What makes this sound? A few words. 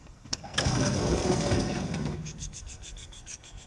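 truck bed drawer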